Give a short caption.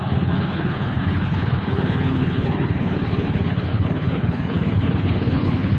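Several motorcycle engines running together at idle and low speed, a steady mix of exhausts with no single engine standing out.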